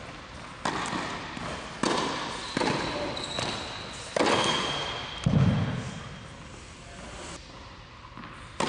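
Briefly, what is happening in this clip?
Tennis rally on an indoor court: rackets striking the ball and the ball bouncing.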